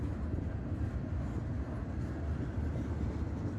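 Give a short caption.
Freight cars of a mixed manifest train rolling past.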